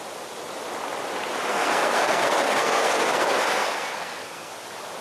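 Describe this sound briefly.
Surf breaking on a beach.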